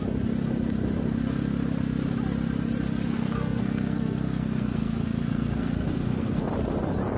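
A motor engine running steadily, a low hum that fades out about six and a half seconds in and leaves wind noise on the microphone and street noise.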